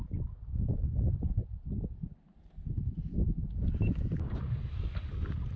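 Wind buffeting the microphone, an uneven low rumble with a brief lull about two and a half seconds in.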